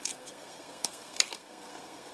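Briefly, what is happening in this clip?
Steady fan noise from a running open PC test bench.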